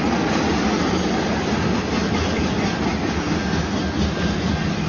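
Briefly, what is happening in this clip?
Intermodal freight cars loaded with double-stacked containers and highway trailers rolling past at speed: a loud, steady rumble of steel wheels on the rails.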